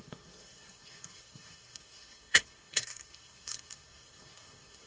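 A drink, likely beer, being opened: a sharp crack about two and a half seconds in, then a short hiss, with a few lighter clicks around it.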